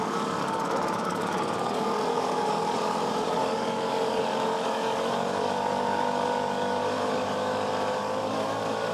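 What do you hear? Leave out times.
British Seagull two-stroke outboard motor running in a bin of water.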